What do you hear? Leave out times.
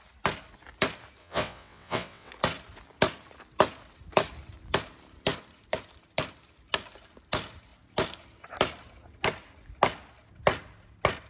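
A large fixed-blade knife chopping into a dead sapling.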